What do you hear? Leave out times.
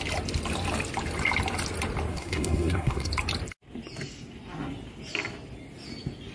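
Used engine oil trickling and dripping from a removed spin-on oil filter into a steel pot.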